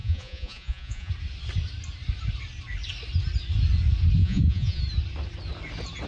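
Birds chirping and calling in the background, with a low rumble and rustle from plastic sheeting and a wood strip being handled, loudest about two-thirds of the way through.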